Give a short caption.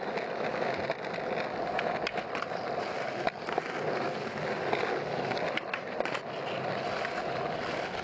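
Skateboard wheels rolling continuously over rough asphalt, a steady gritty rumble, with a few sharp clacks of boards scattered through.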